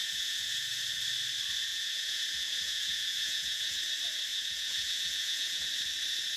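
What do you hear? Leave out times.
Steady, shrill chorus of insects droning without a break, with a few faint clicks.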